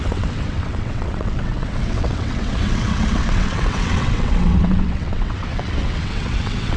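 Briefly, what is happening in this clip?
City street traffic.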